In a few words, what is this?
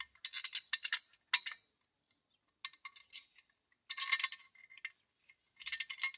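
metal brackets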